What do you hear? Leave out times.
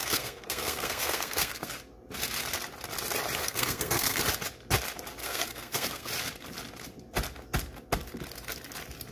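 Heavy-duty aluminum foil, three layers thick, being folded and crumpled by hand into a sealed food packet.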